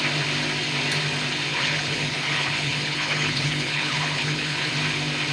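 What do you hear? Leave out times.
Washer-dryer drum motor starting up and turning the load.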